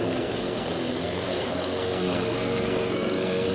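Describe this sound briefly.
Red Craftsman walk-behind petrol lawn mower's small engine running steadily at full throttle as it is pushed through tall grass with the bagger on. The engine note wavers slightly now and then under the load of the grass.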